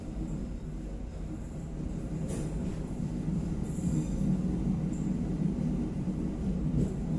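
KA Pangrango passenger train running on curving track: a steady rumble of wheels on rails, with brief high wheel squeals about two and a half and four seconds in.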